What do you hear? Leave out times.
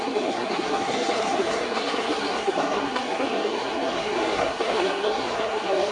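Freight train of enclosed autorack cars rolling steadily past at close range: a continuous, even rumble and rattle of steel wheels on the rails.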